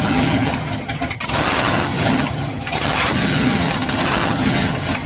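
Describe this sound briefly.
Supercharged 540 cubic-inch big-block Chevy V8 with a 14-71 blower and E85 fuel injection, running loud.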